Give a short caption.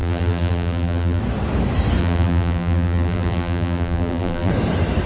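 Double-stack intermodal freight train's loaded well cars rolling steadily past close by: a continuous rumble of steel wheels on rail, with a few sharp clicks and clanks from the cars.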